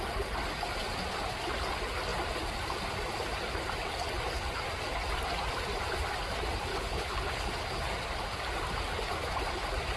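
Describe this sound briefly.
A shallow, pebble-bottomed creek running over stones and a small riffle, a steady rush of water with no breaks.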